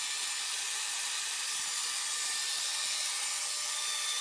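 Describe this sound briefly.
Bosch 6-100 angle grinder motor running free on its new bearings and carbon brushes.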